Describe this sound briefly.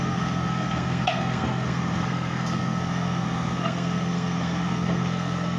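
Komatsu hydraulic excavator's diesel engine running steadily under load as the machine levers itself onto a flatbed truck with its boom and tracks.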